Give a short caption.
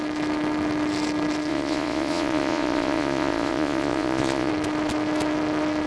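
Electric motor and pusher propeller of a Multiplex EasyStar FPV model plane, heard through the onboard camera, giving a steady high drone at constant throttle.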